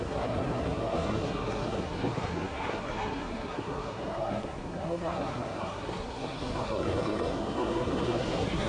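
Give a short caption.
Wind buffeting the microphone over surf washing against jetty rocks, with faint voices in the background.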